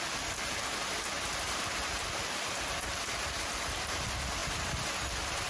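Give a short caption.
Heavy rain falling steadily on a river's surface and a wet concrete deck, a continuous hiss of downpour.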